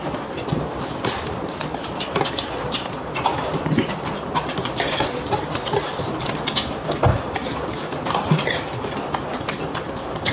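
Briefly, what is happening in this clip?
People eating chatpate, a crunchy puffed-rice snack, from plates: scattered soft clicks and crunches.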